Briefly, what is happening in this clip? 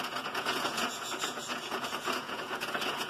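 Heavy rain pelting down onto a roof overhang and paved driveway, a dense, steady rapid patter.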